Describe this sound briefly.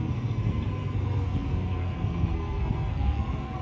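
Sydney Trains Waratah double-deck electric train moving along the platform: a steady low rumble of wheels on rails.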